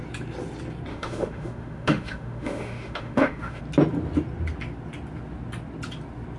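Metal spoons and chopsticks clicking against bowls while two people eat. Irregular light clicks, with a few louder knocks about one and a half to three and a half seconds in.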